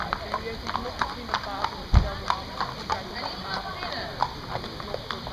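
Hoofbeats of a Welsh pony moving on a sand arena: a steady run of quick, light clip-clops. A dull low thump sounds about two seconds in.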